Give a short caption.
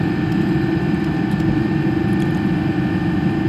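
Airbus A330-300 cabin noise while taxiing after landing, heard inside the cabin: a steady low jet-engine rumble with a constant whine.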